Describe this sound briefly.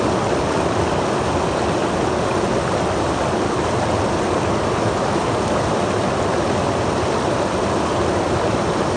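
A creek cascading over granite rocks into a pool, a steady rushing and splashing of water without a break.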